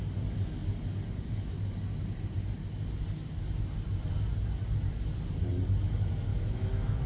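Steady low rumble of street traffic and car engines, with a faint rising engine note about five and a half seconds in.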